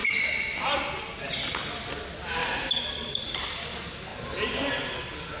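Badminton rally: racket hits on a shuttlecock as four sharp cracks spread over about three and a half seconds, with sneakers squeaking on the court floor.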